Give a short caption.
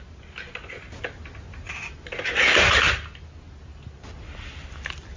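Knife-on-plate clatter of a cake being cut: scattered clinks and scrapes.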